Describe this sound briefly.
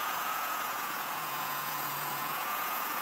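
Biscuit joiner switched on and running, its blade cutting a slot in a pine frame.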